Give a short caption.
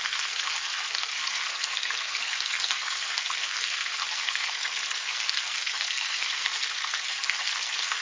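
Water trickling steadily over stones in a small garden pond water feature.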